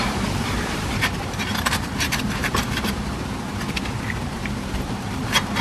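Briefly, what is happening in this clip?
Butter knife spreading mashed avocado onto toast on a ceramic plate.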